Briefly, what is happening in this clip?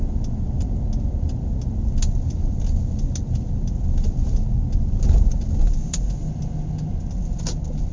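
Car interior noise while driving: engine and road rumble.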